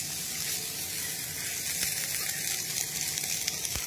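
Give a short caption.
Beef steaks sizzling on a hot flat steel griddle: a steady frying hiss that jumps in level abruptly a few times.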